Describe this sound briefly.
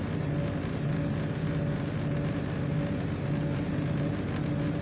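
Inside the passenger saloon of a moving class 175 diesel multiple unit.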